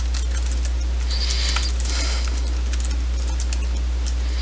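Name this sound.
computer keyboard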